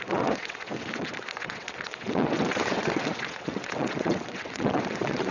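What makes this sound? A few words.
wind and rain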